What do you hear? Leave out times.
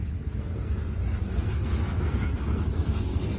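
Mixed freight cars of a long manifest train (boxcars, covered hoppers, tank cars) rolling past close by.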